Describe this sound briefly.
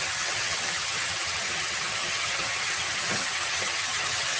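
Chicken and vegetable kebabs sizzling in a hot ridged grill pan, an even frying hiss, with a few faint clicks as the skewers are turned with tongs.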